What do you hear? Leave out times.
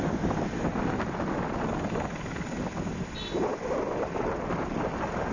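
Steady noise of motorway traffic, with wind buffeting the microphone.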